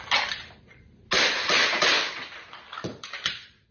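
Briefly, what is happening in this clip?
Glock 19X pistol shots indoors.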